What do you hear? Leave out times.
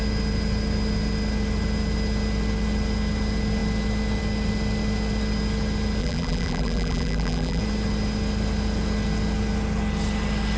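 Helicopter flying, heard from inside the cabin: a loud, steady low rotor and engine drone with a constant high whine over it.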